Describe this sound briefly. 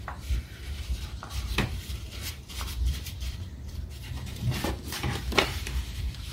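A sheet of origami paper being folded and creased by hand on a tabletop: soft, irregular rustling and rubbing with sharp paper crackles.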